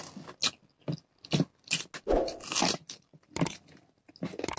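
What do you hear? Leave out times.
Close-up eating sounds of hand-eaten rice and curry: scattered chewing, lip smacks and small clicks.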